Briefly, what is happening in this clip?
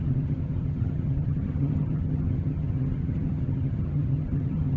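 Steady, loud cabin rumble of an Airbus A320-family jetliner climbing after takeoff: jet engines and rushing air heard through the fuselage at a window seat over the wing.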